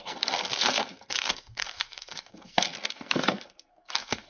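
Plastic wrapping and cardboard of a sealed box of football trading-card packs being torn open, with the packs pulled out and handled, in a run of short crackling rustles.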